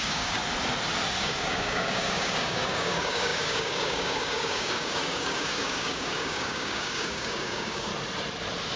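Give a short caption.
HG/S steam locomotive working hard as it passes with a passenger train: exhaust and rolling train noise.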